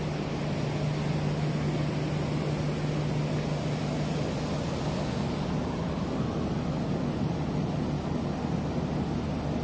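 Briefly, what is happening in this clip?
Steady machinery noise of an ammonia refrigeration plant: a constant rushing hiss over a steady low hum.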